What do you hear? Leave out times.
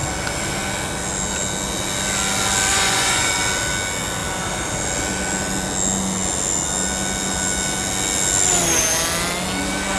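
Align T-Rex 150 DFC micro RC helicopter flying 3D aerobatics: the high-pitched whine of its electric motor and spinning rotor, rising and falling in pitch as the throttle and blade pitch change.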